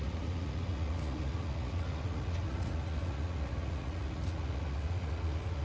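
Steady low rumble of engine and road noise inside a converted old school bus cruising on a highway.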